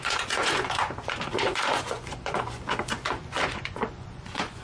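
Foil-lined plastic rice pouch crinkling and crackling in irregular bursts as it is squeezed, with moist, oily cooked rice sliding out into a stainless steel mess-kit pan.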